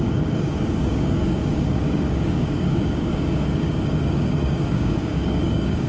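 Chopper C set double-deck electric train standing at the platform, its onboard equipment running with a steady low hum.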